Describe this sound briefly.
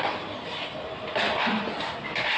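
Wet wallpaper backing being rubbed and peeled off a wall by hand: several short bursts of scraping and tearing paper.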